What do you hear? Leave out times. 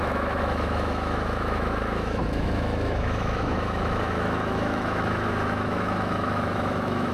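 ATV engine running under way.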